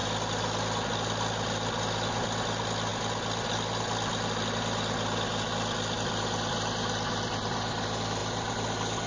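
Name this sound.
truck engine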